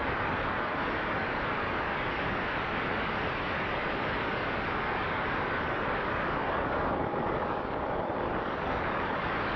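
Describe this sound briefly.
Freewing F-86 Sabre RC jet heard from its own onboard camera in flight: a loud, steady rush of airflow and electric ducted fan.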